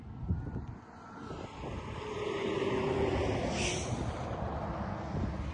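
A road vehicle passing by: its tyre and engine noise swells to a peak about two and a half seconds in and then fades. Wind buffets the microphone throughout.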